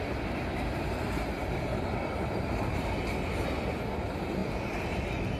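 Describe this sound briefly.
Freight train's hopper wagons rolling past close by: a steady rumble of steel wheels on rail, with a faint high wheel squeal in places.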